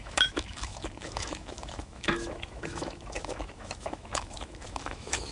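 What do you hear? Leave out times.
Several people eating skewered fish cakes and broth: irregular chewing, biting and mouth smacks, over a steady low rumble.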